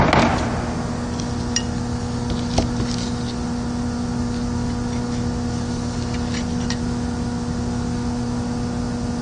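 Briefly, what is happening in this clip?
Small loose steel parts from a caster wheel's ball bearings (cages and pressed-steel races) handled on a tabletop.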